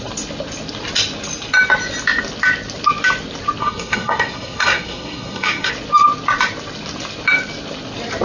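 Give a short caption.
A pot of soup being stirred: a quick series of light knocks and clinks against the pot, several with a short ring, over a low simmering hiss.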